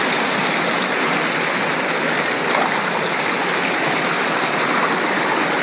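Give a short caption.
Small stream of water rushing and splashing as it cascades over rocks in a steady, even flow.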